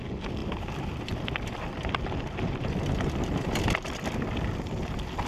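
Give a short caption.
Mountain bike descending a rocky, loose-dirt singletrack: tyres crunching over stones, with a constant rattle of knocks and clatter from the bike.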